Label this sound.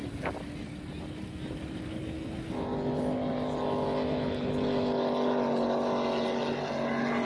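motorboat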